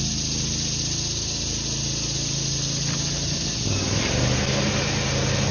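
Steady machine drone with a high hiss. Its pitch shifts about three and a half seconds in.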